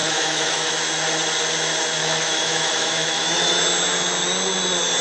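Homemade quadcopter's four electric motors and propellers running steadily, a hum with a high whine, as the drone sits on the grass, not yet lifting off.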